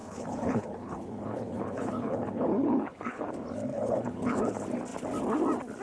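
Coyotes snarling and growling as they scuffle in a fight over food, with a few short higher yelps near the end.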